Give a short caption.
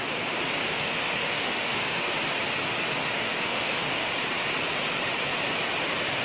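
Steady rush of water pouring over rocks in a waterfall stream.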